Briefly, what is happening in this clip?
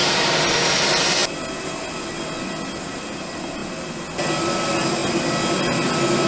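Jet airliner noise: a steady rush with high, steady whining tones. The sound changes abruptly several times where the footage is cut.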